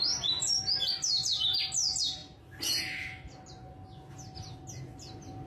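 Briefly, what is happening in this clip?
White-eye (pleci) singing.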